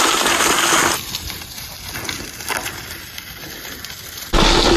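Bicycle tyres rolling over dry fallen leaves on a trail, a crackling rustle. About a second in it cuts to a much quieter stretch with a few faint clicks. Loud rolling noise returns near the end.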